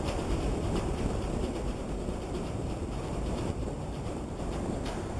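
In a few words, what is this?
wind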